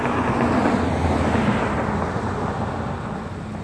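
A vehicle driving past, its engine and tyre noise swelling to a peak about one and a half seconds in, then fading away.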